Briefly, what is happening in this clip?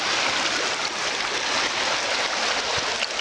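Shallow riffle of a small rocky stream rushing over and around stones, a steady splashing hiss.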